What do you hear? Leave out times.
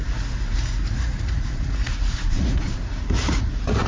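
Packaging and parts being handled.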